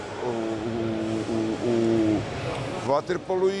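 A man's voice drawing out a long hesitation sound held on one pitch for about two seconds, then carrying on speaking near the end.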